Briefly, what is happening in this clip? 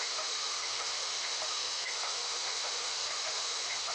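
Steady high hiss of sawmill machinery running.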